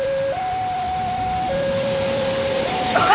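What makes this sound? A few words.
crossing alarm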